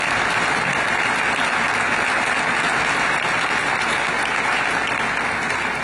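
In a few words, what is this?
applause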